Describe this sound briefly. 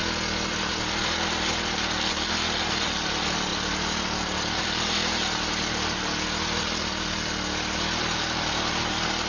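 Small petrol engine of a mini motor-cultivator running steadily as its tines till soil.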